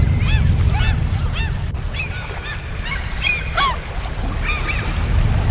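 A flock of waterbirds calling over open water: many short, arching honk-like calls in quick succession, with one louder falling call about four seconds in, over a steady low rumble.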